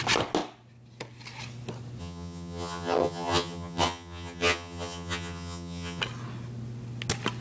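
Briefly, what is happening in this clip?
Plastic DVD cases handled on a wooden surface: sharp clicks and knocks of the cases being opened, closed and set down, with rustling of the paper insert and plastic, over a steady low hum.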